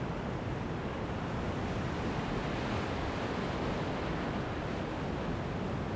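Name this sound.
river rapids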